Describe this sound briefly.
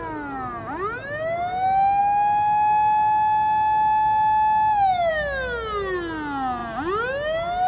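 Japanese fire truck siren wailing.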